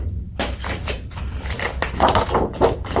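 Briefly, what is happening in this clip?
Rustling and crinkling of laminated paper sheets being handled and turned, with irregular soft clicks and taps and a few louder strokes.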